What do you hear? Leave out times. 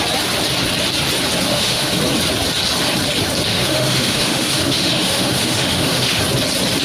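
Steady rain falling and splashing, a continuous hiss of pouring water.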